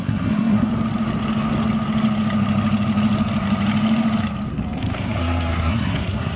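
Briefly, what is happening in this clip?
Supercharged front-engine dragster's engine running with a steady low note.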